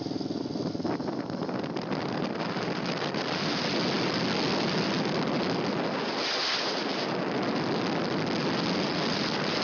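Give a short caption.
A vehicle travelling on a gravel road, heard from on board: loud wind on the microphone and road noise.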